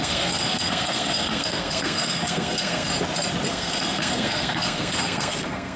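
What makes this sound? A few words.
steam train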